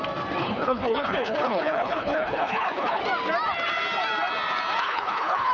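A football crowd and sideline players yelling and cheering, many voices overlapping, with one long drawn-out shout in the second half.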